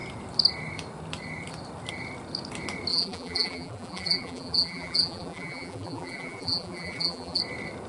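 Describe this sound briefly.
Two crickets chirping.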